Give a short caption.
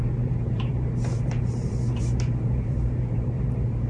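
Steady low background hum, like an appliance or electrical hum.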